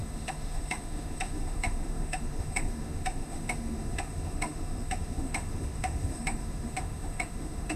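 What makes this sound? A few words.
ticking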